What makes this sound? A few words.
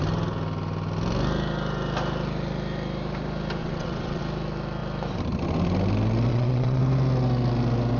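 lawn mower engine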